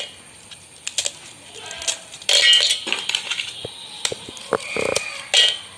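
Hands breaking Oreo biscuits and dropping the pieces into a stainless-steel mixer-grinder jar: scattered cracks and light clicks, with louder bursts about two and a half and five and a half seconds in.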